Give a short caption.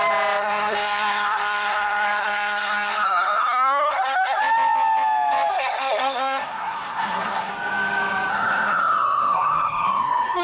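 Sirens of an LAFD fire apparatus and rescue ambulance convoy, several wailing at once, rising and falling and overlapping.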